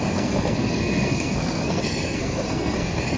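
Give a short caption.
Freight train cars rolling past at close range: a steady loud rumble and clatter of steel wheels on the rails.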